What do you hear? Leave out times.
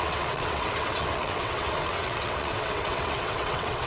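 Narrow-gauge steam-hauled brickworks train of loaded clay wagons passing, a steady running noise of wagons and wheels on the track.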